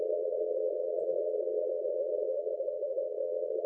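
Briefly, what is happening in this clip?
Shortwave receiver hiss through a narrow CW filter.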